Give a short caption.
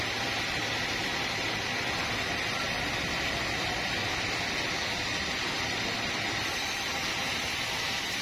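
Vertical band sawmill running and its blade sawing lengthwise through a large teak log: a steady, high, hissing machine noise that holds evenly throughout.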